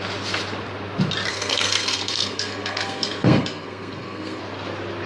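Paper sheets rustling and crinkling as they are handled and laid out on a table, then a single sharp knock about three and a half seconds in.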